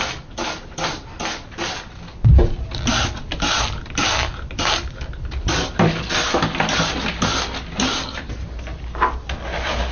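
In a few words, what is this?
scrubbing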